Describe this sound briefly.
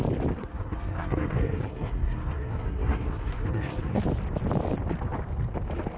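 Mountain bike descending a dirt forest trail at speed: a loud, continuous rumble of wind on the microphone and tyres on dirt, broken by frequent knocks and rattles as the bike hits bumps.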